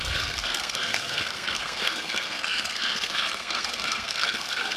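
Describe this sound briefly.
Water trickling and splashing steadily, as from a small garden stream or waterfall.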